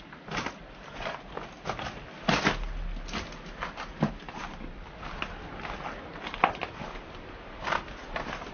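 Footsteps of a person walking, irregular steps about one a second.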